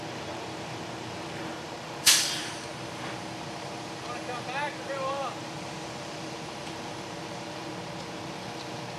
Sound effects > Vehicles
VEHCnst Street Construction Cement Mixer Truck Air Brake Usi Pro AB RambleRecordings 003
This is the sound of a cement mixer's after parking to pour cement for street repair. I've included some ambience from the construction area. At #0:06 you can hear one of the workers mention something to the driver. This was recorded in downtown Kansas City, Missouri in early September around 13:00h. This was recorded on a Sony PCM A-10. My mics are a pair of Uši Pros, mounted on a stereo bar in an AB configuration on a small tripod. The mics were placed in an open window facing the street where some road construction was happening. The audio was lightly processed in Logic Pro, The weather was in the low 20s celsius, dry, and clear.
air-brake, construction, cement, vehicle, concrete, site, air, construction-site, cement-mixer, hiss